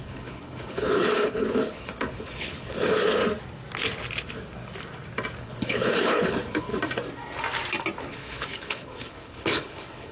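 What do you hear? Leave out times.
Steel ladle and spoon scooping and scraping fried rice in a steel pot, with scattered metal clicks and knocks.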